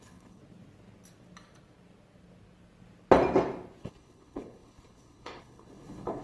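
Kitchenware clatter: one loud sharp knock about halfway through, then a few lighter knocks as a wooden spoon stirs broth in an enamel pot.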